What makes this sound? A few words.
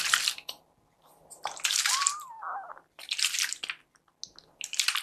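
kitten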